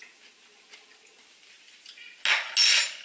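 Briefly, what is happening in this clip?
A metal spoon clinking against a dish after a near-quiet start.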